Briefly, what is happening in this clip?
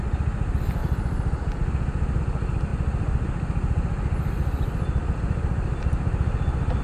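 Motorcycle riding along a road.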